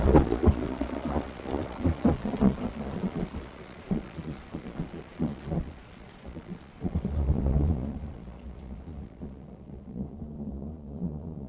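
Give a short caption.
Heavy rain with thunder.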